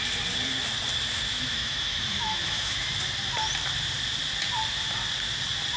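Outdoor insect drone: a steady high buzz, with a short falling chirp repeated about every second and a quarter from about halfway in.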